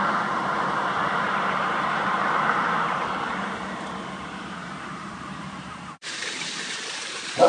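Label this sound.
car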